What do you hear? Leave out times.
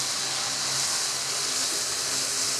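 Wet mustard-seed, dried-chilli and garlic paste frying in hot mustard oil with a steady, loud hiss while it is stirred with a wooden spatula.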